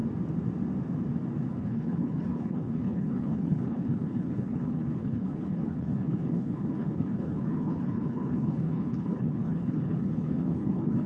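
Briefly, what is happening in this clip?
Steady cabin roar of an Airbus A320 climbing after takeoff, engine and airflow noise heard from inside the cabin at a seat over the wing.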